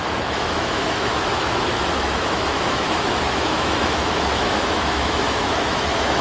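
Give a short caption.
Steady rushing of water flowing through a laboratory flume over a gravel bed, with a low rumble underneath.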